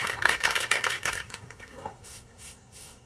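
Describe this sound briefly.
Aerosol spray paint can shaken hard.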